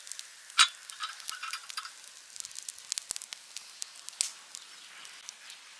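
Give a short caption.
Wood campfire crackling: scattered sharp pops and snaps over a soft hiss.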